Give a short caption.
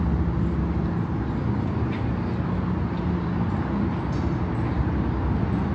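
City street traffic: a steady low rumble of passing vehicles.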